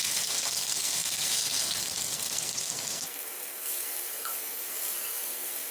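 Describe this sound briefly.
Raw shrimp sizzling as they are dropped into hot cooking oil in a skillet.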